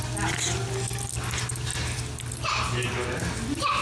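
A small dog vocalizing in play with short whines and grumbles as it thrashes about on a couch blanket. A few of the calls rise in pitch, around three seconds in and near the end.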